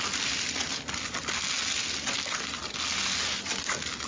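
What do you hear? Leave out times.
Slime being handled for its sound.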